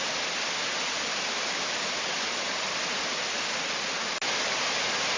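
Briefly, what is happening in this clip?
Large waterfall in high flow after heavy rain: a steady, dense rush of white water pouring over granite ledges.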